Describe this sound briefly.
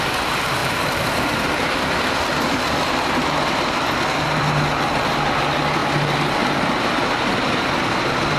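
G gauge model train running on its track, a steady mechanical rumble with a low hum that comes and goes several times.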